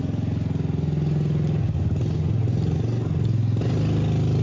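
A motor vehicle's engine running steadily close by, loud and low-pitched, shifting slightly in pitch about four seconds in.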